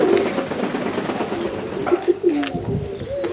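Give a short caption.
Domestic pigeons cooing, low repeated coos throughout, with scattered clicks and knocks.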